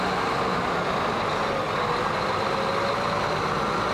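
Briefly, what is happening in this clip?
Volvo A35D articulated dump truck's diesel engine running, its pitch rising and falling as the truck moves.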